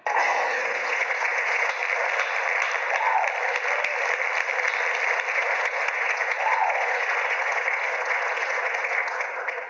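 A crowd applauding: loud, dense, steady clapping that starts about half a second in and fades out near the end.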